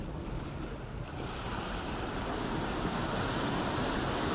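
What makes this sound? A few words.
ocean waves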